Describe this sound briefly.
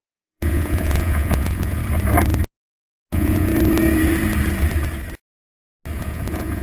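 Off-road Jeep crawling slowly up a dirt trail: engine running at low speed under a steady low rumble of tyres and wind on a camera mounted on the Jeep's side.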